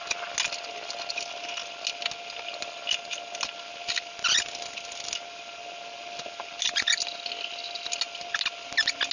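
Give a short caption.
Scattered sharp clicks and metallic clinks of hand tools and parts handled during engine-removal work on an air-cooled VW engine bay, coming in irregular clusters over a faint steady hum.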